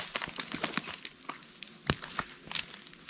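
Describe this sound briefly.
Dry leaves, twigs and brushwood rustling and crackling on the forest floor as debris is gathered and cleared away by hand, with irregular sharp snaps and cracks throughout.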